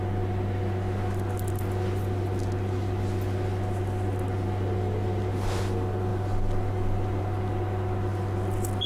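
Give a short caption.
Steady low hum with faint rustling and a few small clicks, as makeup products and brushes are handled.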